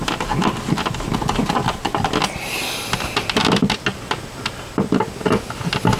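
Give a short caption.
Hand screwdriver tightening the mounting screws of a plastic electrical box into drywall.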